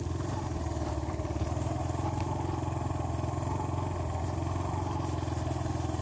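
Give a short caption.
ATV engine running while being ridden.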